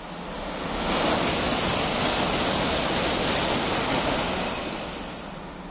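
N700-series Shinkansen passing through the station at high speed: a loud rushing roar of air and wheels that swells over about a second, holds for about three seconds, then fades away.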